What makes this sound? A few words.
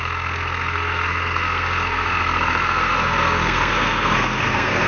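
tractor engine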